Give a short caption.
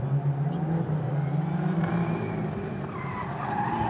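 Rally car engine revving hard.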